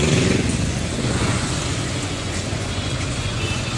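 Road traffic: a nearby motor vehicle's engine hum is loud for the first half second, then gives way to a steady rumble of passing traffic.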